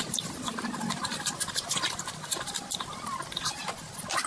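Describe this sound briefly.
Close-miked eating sounds: wet chewing, lip smacks and sticky clicks as curry and rice are eaten by hand.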